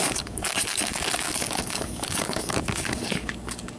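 Plastic-foil hockey card pack wrapper being torn open and crinkled by gloved hands, a dense crackling that thins out and stops about three and a half seconds in.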